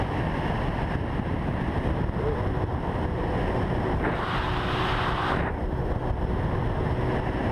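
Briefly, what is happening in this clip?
Inline-four sport motorcycle engine accelerating hard through the gears, its pitch climbing and dropping back at each upshift, under heavy wind rush.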